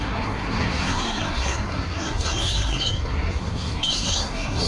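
A flock of lorikeets chirping and calling, many short high calls overlapping, over a low steady rumble.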